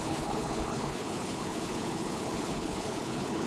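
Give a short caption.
Steady rushing noise of a fried-chicken cooking station.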